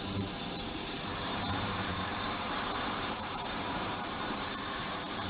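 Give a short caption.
Ultrasonic cleaning tank running, its cavitating water giving a loud steady hiss with several high-pitched whining tones.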